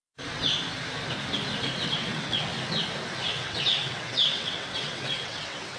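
A flock of young domestic chicks peeping: many short, falling cheeps, overlapping and repeating about twice a second, over a steady background hiss.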